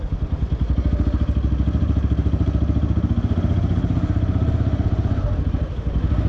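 Motorcycle engine running at low speed while riding, with a steady, rapid, even exhaust pulse that eases briefly about five and a half seconds in.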